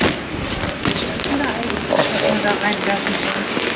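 A black umbrella being opened and handled: sharp snaps and clicks of the canopy and ribs, two loud ones right at the start and two more about a second later.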